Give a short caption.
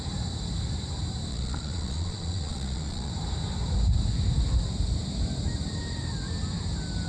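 Evening outdoor ambience.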